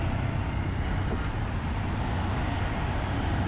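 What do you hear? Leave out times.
Steady road and traffic noise heard from a motorcycle riding through city streets, with a heavy low rumble and no breaks or sudden sounds.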